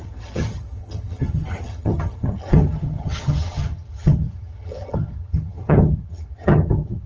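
A string of irregular knocks and clatters of objects being handled, the loudest about two and a half, four, five and a half and six and a half seconds in, with a short rustle between the first two.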